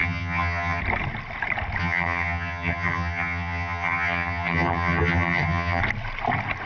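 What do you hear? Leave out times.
Water rushing and splashing along the hull of a 29er sailing skiff moving fast under sail, with wind on the microphone. Low thuds and a few sharp knocks come through the hull.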